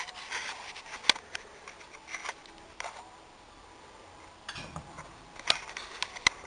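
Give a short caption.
Scattered metallic clicks and light taps from a bicycle wheel being handled in a truing stand, a hand working the rim and spokes while checking the axle.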